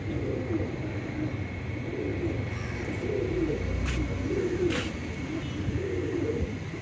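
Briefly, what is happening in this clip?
Racing homer pigeons cooing steadily in the loft, with sharp metal clicks and rattles from the latches of the wire-mesh loft doors being handled. A few short high chirps come through now and then.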